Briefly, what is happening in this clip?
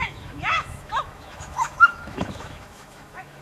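Dog barking a string of short, high yips while running an agility course.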